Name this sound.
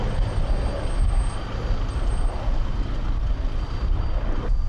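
ambient rumble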